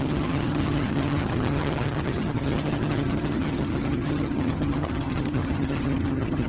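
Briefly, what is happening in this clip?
Kawasaki Ninja 400 parallel-twin engine running at highway speed under heavy wind rush on the microphone. The engine note holds steady for long stretches.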